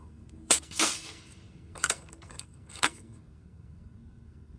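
A moderated .177 PCP air rifle (Airgun Technology Uragan Compact) fires once: a sharp crack, then about a third of a second later a second, longer report that fades out. Two lighter clicks follow about a second apart as the rifle is recocked, and the next shot goes off just at the end.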